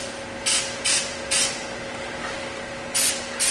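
Rust-Oleum Hard Hat semi-gloss black aerosol spray can hissing in six short bursts. There are four quick bursts, a pause of about a second and a half, then two more. The paint is going on in light bursts so it doesn't run.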